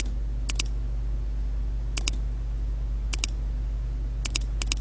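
Computer mouse button clicking: about six quick pairs of sharp clicks, spaced irregularly, over a faint steady electrical hum.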